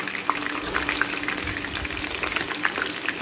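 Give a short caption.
Chicken wings frying in hot oil in a pan: a steady sizzle full of small crackles and pops.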